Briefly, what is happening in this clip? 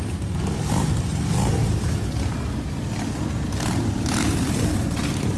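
A procession of motorcycles, mostly cruisers and touring bikes, riding slowly past in a line, their engines running steadily at low speed.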